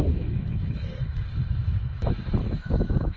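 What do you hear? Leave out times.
Wind buffeting the microphone.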